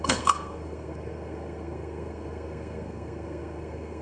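Steady low mechanical hum of equipment, with two brief sharp sounds about a third and half a second in.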